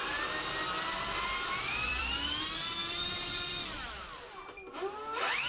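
E-flite Draco's electric brushless motor and propeller whining as the throttle is opened, the pitch climbing steadily for about three and a half seconds, holding briefly, then falling away as the throttle comes back. Near the end it surges up again sharply.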